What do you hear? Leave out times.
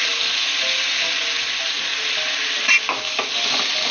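A knife chopping garlic on a wooden cutting board: sharp, irregular chops, some in quick runs, over a steady hiss.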